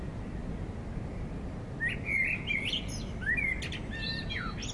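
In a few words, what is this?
bird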